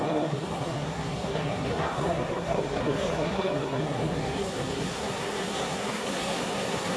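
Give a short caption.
Military jet engines running on an airfield: a loud, steady jet rush.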